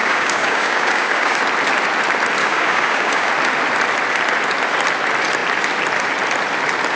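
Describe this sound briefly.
Large audience of parliamentarians and gallery visitors applauding: dense hand-clapping that starts suddenly and holds steady throughout.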